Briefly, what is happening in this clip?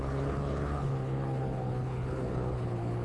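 Yamaha R15M motorcycle's single-cylinder engine running while being ridden, its pitch rising and falling with the throttle.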